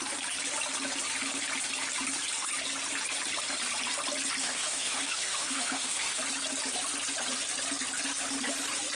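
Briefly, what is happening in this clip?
Water running steadily into an above-ground koi pond, with a steady low hum underneath.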